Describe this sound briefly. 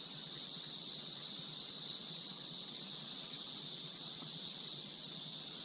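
Steady, high-pitched buzzing drone of a summer cicada chorus, unbroken throughout.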